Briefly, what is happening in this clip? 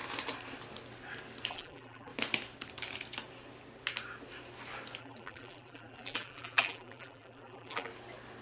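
Thick gray slime being handled, giving irregular soft clicks and crackles, over a faint steady hum.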